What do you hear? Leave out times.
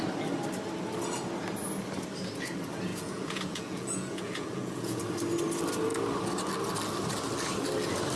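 Hand screwdriver fastening the plastic body panels of a TVS Ntorq scooter, heard as two runs of rapid clicks.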